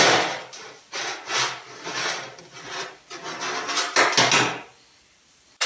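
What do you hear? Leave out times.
A hand block rubbed back and forth over a bare sheet-steel fender patch in scraping strokes, as the weld area is smoothed for high and low spots.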